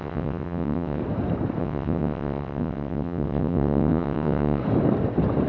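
Wind buffeting the microphone of a Garmin VIRB action camera aboard a sailing boat under way, with water rushing along the hull underneath; an uneven, gusty rumble with no distinct events.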